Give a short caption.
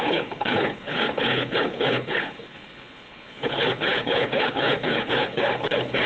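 Fine-toothed razor saw cutting through a plastic Polaroid camera body by hand, in quick back-and-forth strokes.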